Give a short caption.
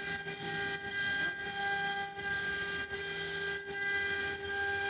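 CNC router spindle running with a steady high whine while its bit cuts a Greek-key pattern into a wooden board.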